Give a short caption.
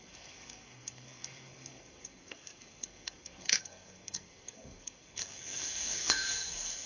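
Homemade striking verge fusee pocket watch: the movement ticks throughout.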